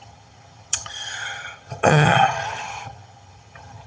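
A man's breath between sentences: a small mouth click and an intake of breath about a second in, then a louder sigh out about two seconds in that trails away.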